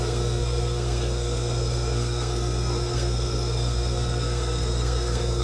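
A steady hum with a few faint held tones and no distinct events.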